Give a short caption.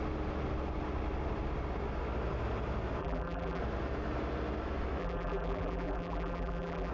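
Doosan DX140LC excavator's diesel engine running steadily under load, with the hydraulics working the boom and tiltrotator bucket as it digs and swings soil.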